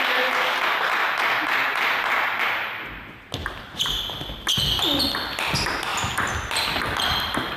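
Table tennis rally: the celluloid ball clicks off the bats and the table about twice a second, each hit with a short high ping. Before the rally starts, about three and a half seconds in, crowd noise in the hall dies away.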